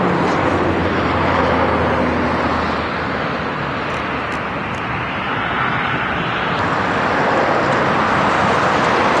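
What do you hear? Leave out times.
Eurocopter EC145 helicopter in flight at a distance.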